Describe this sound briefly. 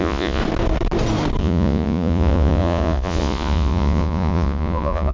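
Single-turbo BMW engine swapped into a Subaru WRX, heard from inside the cabin while the car accelerates.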